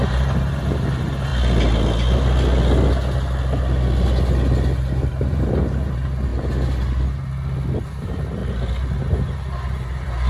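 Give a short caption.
Heavy diesel machinery engine running steadily under load.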